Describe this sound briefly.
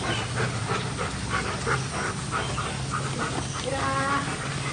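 Alaskan malamutes panting and moving about.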